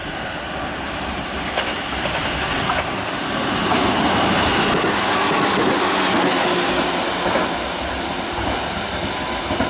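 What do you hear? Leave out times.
Tobu 6050 series two-car electric train passing on the rails.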